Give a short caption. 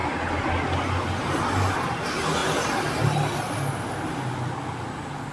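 Roadside city traffic: a steady hum of passing vehicles.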